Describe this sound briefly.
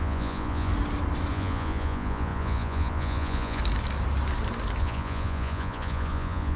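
Loop Colors aerosol spray paint can hissing in repeated short bursts as outline lines are sprayed, over a steady low background rumble.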